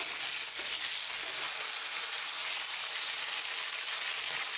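Hot oil sizzling steadily around pieces of sea bass frying in a pan.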